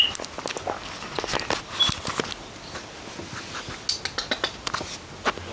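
Scattered clicks, taps and rustles of a phone camera being handled while it is moved onto a puppy lying on a blanket, with a short high squeak near the start.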